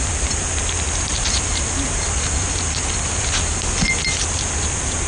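European hedgehog eating from a dish: scattered small clicks and crunches of chewing, with a brief louder cluster about three and a half seconds in.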